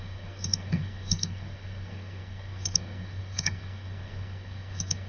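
Computer mouse button clicks: about five short, sharp clicks, several in quick pairs, spread over a few seconds above a faint steady low hum.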